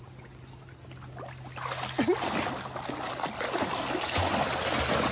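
Yellow Labrador puppy wading and splashing in shallow pool water: scattered splashes and sloshing begin about two seconds in and continue, with a short rising squeak just after they start and a low steady hum underneath.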